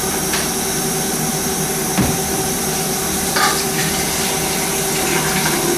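Steady background hum with a single knock about two seconds in, then a brief splash of water from a hose into a film developing tank just past halfway, with fainter trickling near the end.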